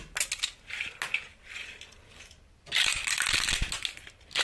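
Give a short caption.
Model airplanes crunching and snapping under espadrille wedge sandals as they are stamped on.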